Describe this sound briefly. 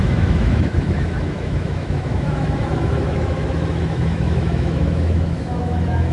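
City street traffic.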